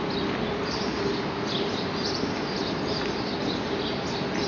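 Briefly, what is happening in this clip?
Small birds chirping again and again over a steady city background hum.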